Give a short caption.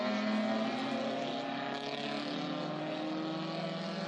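A small-engined hatchback race car's engine revving hard, its pitch climbing and dropping repeatedly as it accelerates and changes gear through the corner.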